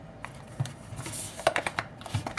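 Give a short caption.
Light plastic clicks and rustling as a three-pin mains plug and its cable are handled and pushed into an extension board.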